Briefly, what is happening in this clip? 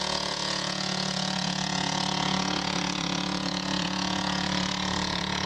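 Small motorcycle engine running steadily on a dirt track.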